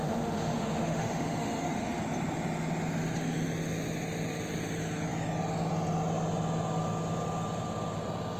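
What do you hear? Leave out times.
Diesel farm tractor engine running steadily under load, growing gradually fainter as the tractor moves away.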